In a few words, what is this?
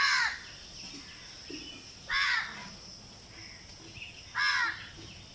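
crow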